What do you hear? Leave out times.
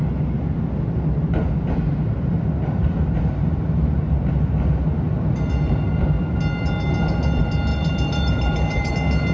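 Kinki Sharyo light-rail trains on street track over a steady low rumble.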